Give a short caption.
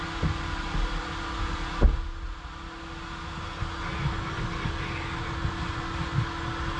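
Coin-operated car wash vacuum running steadily with a constant hum.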